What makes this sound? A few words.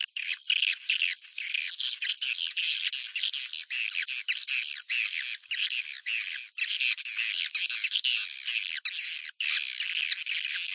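swiftlet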